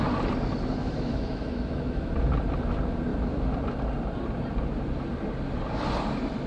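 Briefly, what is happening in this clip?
Steady running rumble of a streetcar rolling along street track.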